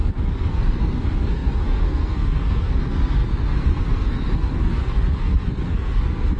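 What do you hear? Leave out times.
A car being driven along a road.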